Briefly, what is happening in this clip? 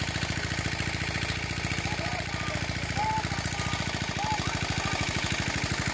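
Small engine-driven water pump running with a steady, rapid chugging as it pumps water out of a pond.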